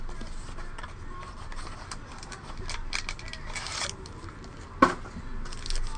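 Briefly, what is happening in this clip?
Packaging of a sealed trading-card box and its foil pack being torn open and crinkled by hand: an irregular string of sharp rips and crackles.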